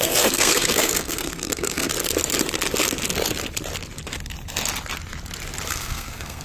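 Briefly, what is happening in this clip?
Cats crunching dry kibble from dishes close to the microphone: an irregular crackly chewing, louder in some stretches.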